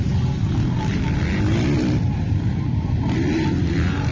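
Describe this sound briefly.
Dirt bike engines revving as motocross bikes ride the track, the pitch rising and falling as riders work the throttle, with one bike passing close by.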